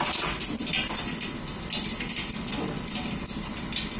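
Hot cooking oil sizzling in a pot on a gas stove, with many irregular sharp crackles over a steady hiss.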